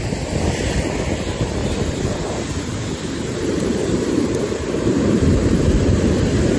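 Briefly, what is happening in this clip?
Ocean surf breaking and washing up a sandy beach, mixed with wind rumbling on the microphone.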